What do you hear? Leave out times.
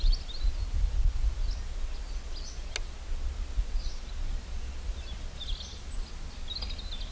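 Outdoor forest ambience: a low, uneven rumble of wind on the microphone, with small birds calling in short chirps and twitters on and off.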